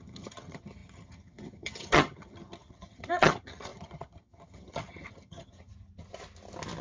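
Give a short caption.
Cardboard shipping box being cut open: a small cutter scraping and slicing along the packing tape, with tearing, crinkling and sharp clicks as the tape and flaps give.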